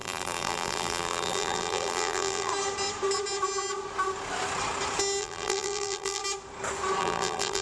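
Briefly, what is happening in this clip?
Lorry air horns sounding again and again, often overlapping in long held tones, as a line of articulated lorry tractor units drives slowly past, over the running of their diesel engines.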